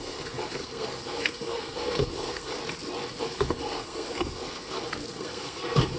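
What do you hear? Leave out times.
Sugar syrup boiling in a pot near 233°F, close to the soft-ball stage, while a wooden spoon stirs it, with frequent small clicks and knocks of the spoon against the pot.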